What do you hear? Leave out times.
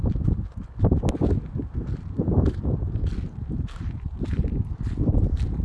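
Strong wind buffeting a phone's microphone in gusts, with footsteps on gravel ticking along at a walking pace.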